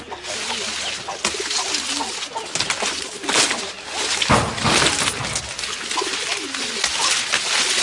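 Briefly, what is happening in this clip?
A dove coos repeatedly in the background while sugarcane leaves rustle as a man pulls through the stalks.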